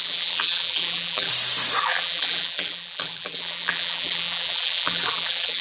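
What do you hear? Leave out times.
A steel spoon stirring and scraping onions, green chillies and tomatoes frying in mustard oil in a kadhai: a steady sizzle with frequent sharp clicks and scrapes of the spoon against the pan.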